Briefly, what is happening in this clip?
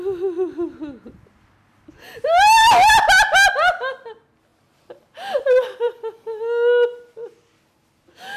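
A woman's voice laughing and wailing in several drawn-out, wavering bouts.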